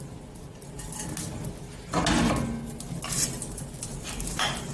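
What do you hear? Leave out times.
A few light knocks and scrapes of a wooden spoon in an aluminium pot of heating pork lard.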